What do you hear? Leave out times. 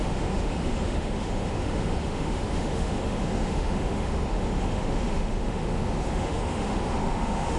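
Double-stack container freight train rolling past, a steady rumble of wagon wheels on the rails.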